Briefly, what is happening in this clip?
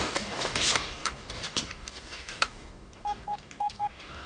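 Scattered light knocks and rustles of handling.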